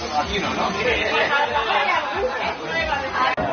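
Several people talking over one another, a loud mix of chatter with no single clear voice. It breaks off abruptly about three seconds in, and similar chatter carries on.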